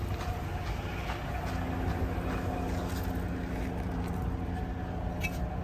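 Old water truck's engine running steadily, a low rumble with a steady hum over it.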